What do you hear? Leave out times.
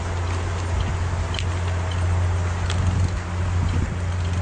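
Steady low rumble of wind and tyre noise on a bicycle-mounted camera while riding.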